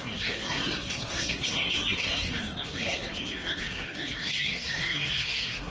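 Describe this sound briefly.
A flock of cockatiels calling all together: a continuous jumble of short, high chirps and squawks.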